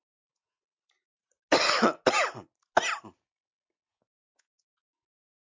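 A man coughs three times in quick succession, about one and a half seconds in.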